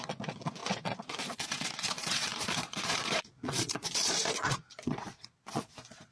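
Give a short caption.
Plastic packaging and paper crinkling and rustling as they are handled during order packing, in short irregular bursts broken by brief silences.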